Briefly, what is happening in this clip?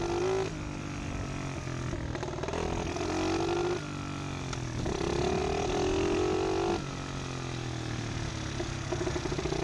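Small single-cylinder pit bike engine being ridden.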